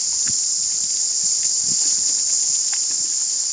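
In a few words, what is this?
cicadas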